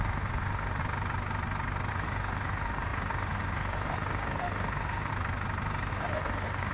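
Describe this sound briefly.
Diesel engine of an ACE 12XW mobile crane running steadily at a constant pitch while it holds a log being loaded.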